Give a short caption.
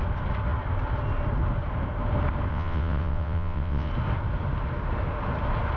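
Steady wind and road rumble from a bicycle riding along a rough asphalt shoulder, heaviest in the lows.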